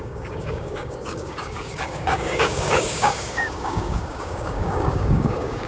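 German shepherd panting as it runs, a quick run of breaths through the middle, over a steady low rumble.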